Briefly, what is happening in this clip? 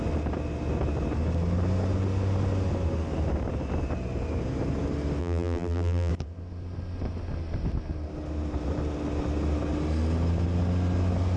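Side-by-side UTV engine running under way, heard from inside the open cab with wind on the microphone.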